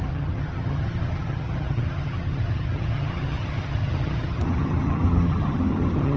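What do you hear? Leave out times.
Aeromóvel pneumatic people mover running along its elevated concrete guideway, heard over heavy low rumble of wind on the microphone.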